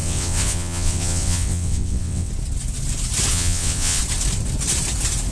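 Subaru Impreza STI rally car's turbocharged flat-four engine running at speed, heard from inside the stripped cabin, over a steady rush of tyre and wind noise. Loose gravel rattles and pings against the underbody.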